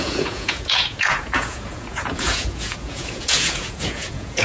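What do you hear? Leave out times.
Rustling, bumps and knocks from a phone being handled and moved, its microphone picking up the handling: a few separate scrapes and taps.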